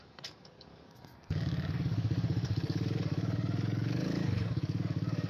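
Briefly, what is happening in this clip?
Motorcycle engine running steadily while the bike is ridden, heard close up from the bike itself.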